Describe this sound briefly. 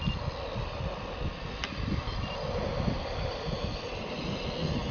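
Wind rushing and buffeting over the microphone, with road and tyre noise from moving along with the riders on their gravel bikes.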